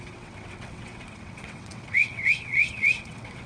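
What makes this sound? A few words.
whistle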